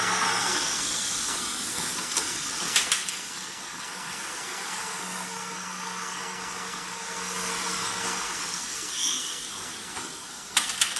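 Aluminium tube roll-forming machine running with its electric motor, a steady hum under an even mechanical noise as strip is rolled into kettle-handle tube. A few sharp clicks come about three seconds in and again near the end.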